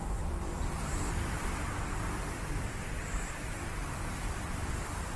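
A steady low rumble, with faint short high chirps every second or two.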